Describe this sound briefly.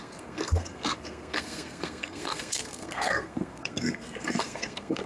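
Close-miked eating sounds.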